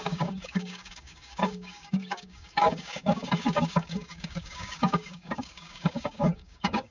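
A pad scrubbing the lid of a cast iron Dutch oven in soapy water, in short irregular strokes, with water dripping and splashing. Near the end the lid is set back on the pot with a knock.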